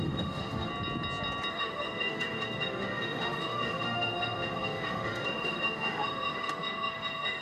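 Dutch automatic level-crossing warning bells ringing rapidly and without a break as the crossing closes and the barrier arms lower, a sign that a train is on its way. A low hum runs under the ringing through the middle of the stretch.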